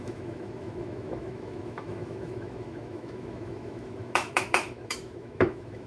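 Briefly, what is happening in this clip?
A pot of chicken boiling steadily on the stove while a utensil knocks on the cookware.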